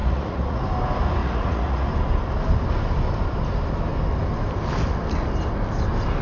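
Steady low outdoor rumble with no single clear source, with a few faint clicks about five seconds in.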